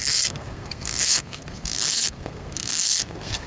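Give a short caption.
Fly line being stripped in by hand through the rod guides.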